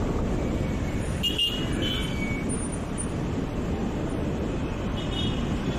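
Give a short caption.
Steady low engine and road rumble of a motorcycle ride.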